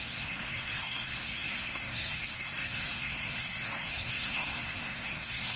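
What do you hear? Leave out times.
A steady chorus of night insects, crickets and the like, trilling high and unbroken.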